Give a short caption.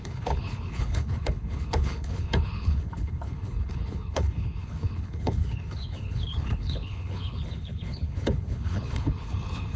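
Screwdriver and hands working on a car power seat's frame and motor fittings: scattered small metallic clicks and handling noise over a low rumble.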